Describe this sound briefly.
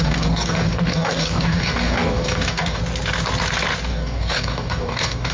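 Excavator engine running steadily while its MDE Scorpion S1600 hydraulic grab crushes and breaks demolition debris.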